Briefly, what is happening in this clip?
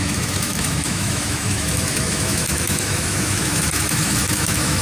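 N gauge model train running on sectional track, wheels making quick, irregular light clicks over the rail joints over a faint steady hum.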